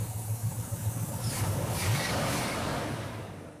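Pontiac GTO's carbureted V8 running at a steady idle, then revved up about one and a half seconds in and easing back down near the end.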